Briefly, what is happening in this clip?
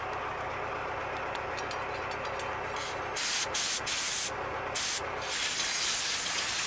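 Compressed-air blow gun blasting dust out of a clogged Fortschritt E303 mower radiator: about ten short hissing blasts of air.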